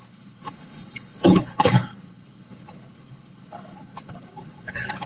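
Computer mouse clicking: two sharp clicks close together about one and a half seconds in, with a few fainter clicks around them over a faint low hum.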